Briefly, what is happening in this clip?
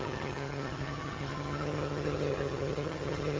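Rebuilt Cummins QSM11 inline-six diesel engine running steadily.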